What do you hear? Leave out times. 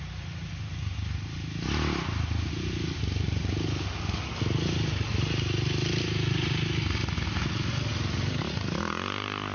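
Off-road dirt bike engines revving as two motorcycles ride across a sandy clearing.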